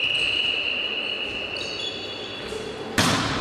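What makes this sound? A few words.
volleyball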